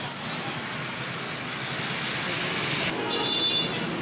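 Steady street traffic noise from passing vehicles, with a few short high squeaks.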